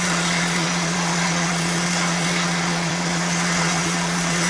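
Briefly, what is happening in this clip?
Hot-air rework station blowing at full airflow: a steady hiss of air over a constant low hum from its blower. The nozzle is heating a surface-mount microcontroller to melt the solder on its pins for removal.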